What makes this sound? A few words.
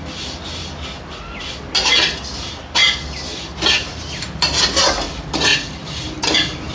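spatula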